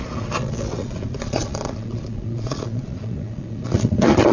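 Handling noise: a cardboard product box turned over in the hands and a plastic radio picked up, with a few soft ticks and rustles over a faint steady hum. A louder, brief sound comes about four seconds in.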